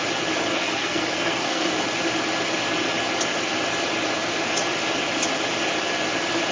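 Creality FDM 3D printer running a print: a steady whir from its cooling fans with a humming tone from the motors as the print head moves. Three faint high ticks come in the second half.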